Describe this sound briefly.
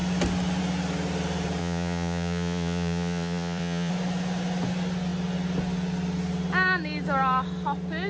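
Milking parlour's milk pump running.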